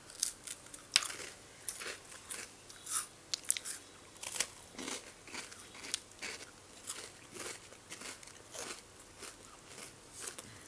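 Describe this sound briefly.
Two people biting into and chewing crispy fried snacks topped with meat floss, close to the microphone.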